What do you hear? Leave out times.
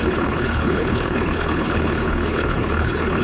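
Bobcat S570 skid steer's diesel engine running steadily, heard up close.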